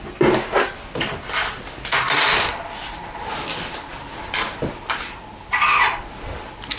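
Small metal accessories, an Allen key and a short metal rod, being set down and handled on a table: scattered light clinks and clicks, the loudest about two seconds in. Plastic packaging rustles near the end.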